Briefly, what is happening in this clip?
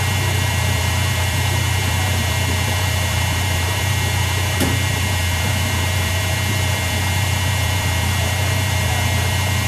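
Steady low electrical hum, with a few faint high steady tones over it.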